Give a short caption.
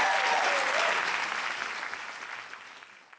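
Theatre audience applauding, with cheering voices over the clapping.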